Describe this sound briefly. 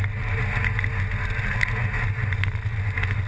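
An engine running at a steady speed, a low unbroken drone with rushing noise over it.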